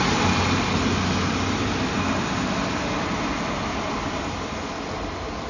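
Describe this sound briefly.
Class 156 Super Sprinter diesel multiple unit pulling away from a station, its underfloor diesel engines running hard under acceleration.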